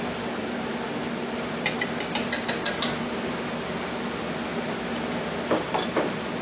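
A steel whisk tapped quickly against the rim of a stainless steel mixing bowl of spätzle batter, about eight sharp metallic clicks in just over a second. A few duller knocks follow near the end as the bowl is handled, over a steady hiss.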